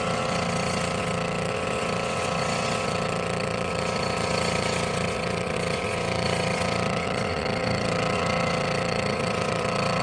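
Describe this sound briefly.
Engine of a RYU brush cutter running steadily with an even, unchanging pitch as it is used to cut grass.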